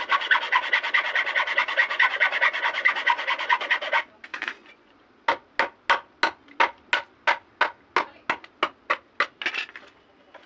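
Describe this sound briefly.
Hacksaw cutting through a bamboo stem: fast back-and-forth rasping strokes.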